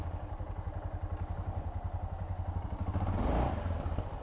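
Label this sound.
motorcycle engine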